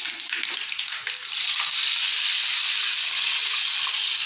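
Mustard seeds and cumin sizzling in hot oil in a kadai. About one and a half seconds in, the sizzle turns into a louder, steady hiss as water is poured into the hot oil.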